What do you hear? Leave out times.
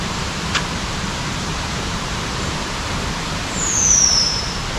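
Steady rush of a waterfall.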